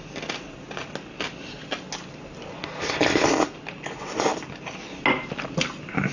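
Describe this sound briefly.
Close-miked eating: a person chewing gimbap, with chopsticks and a metal spoon clicking against a metal tray and a pot. A few louder short clinks and scrapes stand out.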